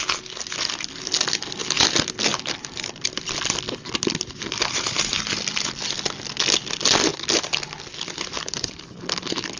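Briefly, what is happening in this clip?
Foil trading-card packs being torn open and unwrapped by hand: continuous crinkling and rustling of the foil wrappers, with frequent sharp crackles as the foil is ripped and crumpled.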